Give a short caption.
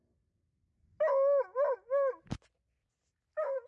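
Four-month-old Bluetick Coonhound puppy baying at a raccoon, in bouts of short wavering howls, a few held longer, about three to a bout.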